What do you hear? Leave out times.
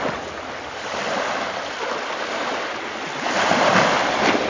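Small sea waves washing up onto a sandy beach.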